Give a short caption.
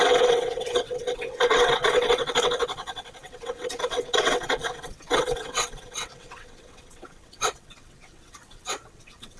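Two small dogs eating and licking food off ceramic saucers on a tile floor: many quick clicks and licks of tongues and teeth on the plates.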